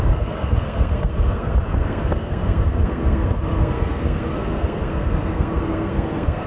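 Airliner jet engines running at low taxi power: a steady rumble with faint whining tones, with wind buffeting the microphone.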